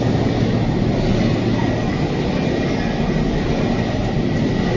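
Seibu 2000 series electric commuter train rolling slowly along the platform and drawing to a stop, a steady rumble of wheels and running gear. A thin, steady high whine joins it from about a second in.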